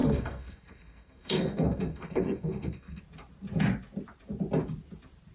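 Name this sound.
shower head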